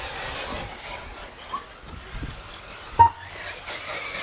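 1:8-scale electric RC buggies racing on a dirt track, their motors whining and tyres hissing over the dirt, with a sharp click carrying a short high tone about three seconds in.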